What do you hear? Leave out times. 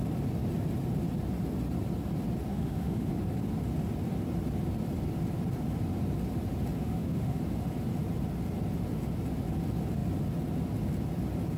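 Steady cabin noise of an airliner in flight: a constant low rush of engines and airflow that does not change.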